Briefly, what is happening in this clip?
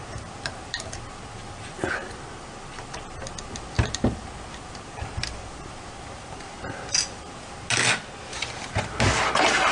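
Small scattered plastic clicks and scrapes as a small tool pries at the tabs of the little plastic cover over a CD player's laser pickup.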